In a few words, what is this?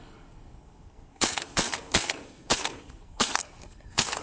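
camera handling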